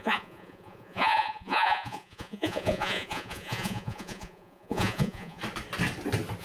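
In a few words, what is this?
dog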